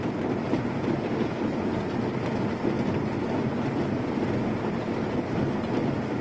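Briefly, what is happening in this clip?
Heavy rain falling on a corrugated zinc sheet roof: a steady, dense hiss made of countless small drop impacts on the metal, without thunder.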